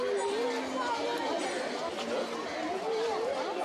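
Background chatter of several people talking at once, an indistinct babble of voices with no clear words.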